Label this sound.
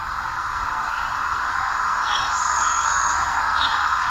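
bird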